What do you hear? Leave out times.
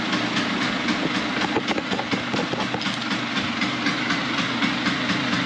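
LML Star Deluxe 150 scooter's single-cylinder engine running just after starting.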